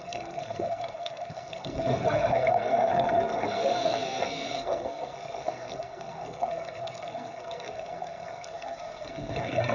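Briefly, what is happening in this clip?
Underwater scuba breathing through a regulator.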